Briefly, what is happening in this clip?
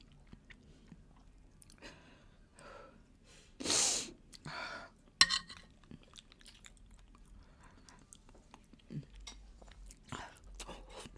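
Close-up mouth sounds of someone eating soft fruit jelly from a metal spoon.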